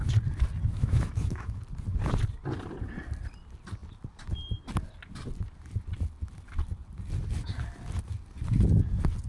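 Handling noise of a phone carried while walking: irregular knocks and clicks over a low rumble, loudest at the start and again about a second before the end.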